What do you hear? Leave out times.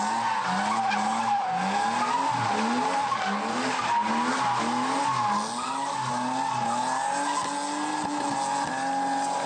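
BMW E30 race car sliding through a hairpin with its tyres squealing.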